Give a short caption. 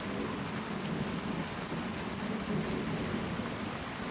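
Steady rain falling throughout.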